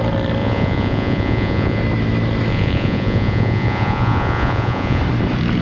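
Motorcycle engine running steadily close by, a loud even drone that holds its pitch, with a thin high whine over it.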